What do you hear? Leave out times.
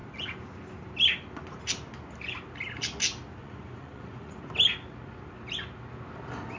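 Pet budgerigars chirping and squawking in short, scattered calls, a few of them sharp and loud.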